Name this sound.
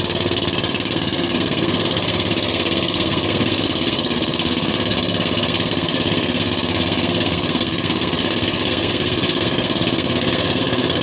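boat engine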